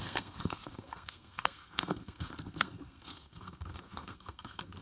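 Sheet of A5 copy paper rustling and crackling as it is folded and its creases are pressed down by fingers, with many small irregular clicks.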